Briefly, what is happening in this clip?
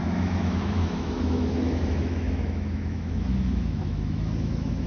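Convoy of WWII-era military vehicles driving past one after another, their engines running. The sound swells and fades several times as each vehicle passes close by.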